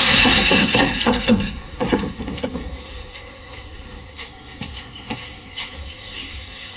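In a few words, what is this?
insect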